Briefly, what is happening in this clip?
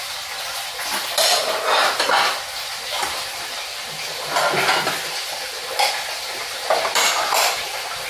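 Dishes and utensils clinking and tapping.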